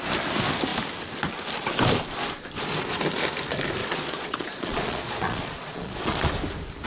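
Plastic rubbish bags rustling and crinkling as they are handled and shifted around in a dumpster, with a sharp knock about two seconds in.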